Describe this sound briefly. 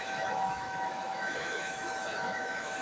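Handheld hair dryer running steadily: a whine made of several held tones over the hiss of blowing air, with small rises and dips in level.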